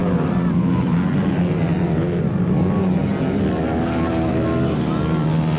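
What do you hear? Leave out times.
Motocross dirt bike engines revving hard as several bikes race along a dirt track. The engine pitch climbs and drops again and again as the riders accelerate and shift gears.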